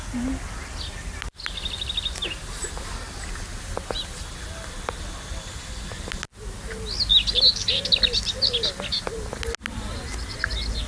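Small birds singing in scrub: several short, high, rapidly repeated trills and chirps, over a steady low rumble of wind. Three sharp clicks with brief cut-outs of the sound, about one and a half, six and a half and nine and a half seconds in, are the loudest events.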